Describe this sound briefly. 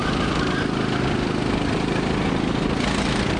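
Rental go-kart engine running hard under the seat, heard from onboard as the kart is driven at racing speed.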